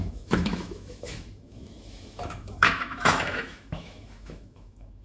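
Several hard plastic knocks and clunks as a Kenwood blender's jug, base and lid are handled on a worktop, the loudest about two and a half seconds in. The blender motor is not running, and the last second and a half is quieter.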